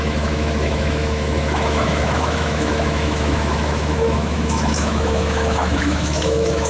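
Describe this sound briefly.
Komatsu PC200-6 excavator running with a steady diesel hum and a steady whine, while river water splashes and pours off its bucket of gravel as it is lifted out of the river and swung over the truck.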